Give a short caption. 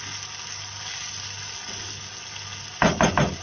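Chicken drumsticks in a spiced yogurt masala sizzling and frying in a nonstick kadai, stirred with a wooden spoon that scrapes and clicks against the pan.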